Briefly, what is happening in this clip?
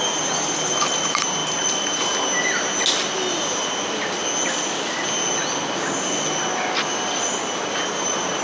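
Insects trilling steadily in the trees, a constant high drone, with a few sharp clicks breaking through.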